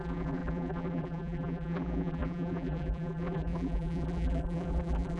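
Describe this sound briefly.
Steady wind noise buffeting the microphone of a camera mounted on a racing bicycle at speed, with occasional faint clicks.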